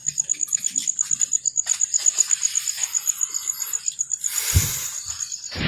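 A cricket chirping: a high, even pulsing trill of about eight pulses a second, which stops about four and a half seconds in. After it come a dull thump and a short rustling burst near the end.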